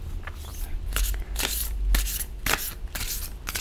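Large oracle cards with a matte, not-shiny finish being shuffled by hand: a run of irregular soft slaps and rustles of card on card.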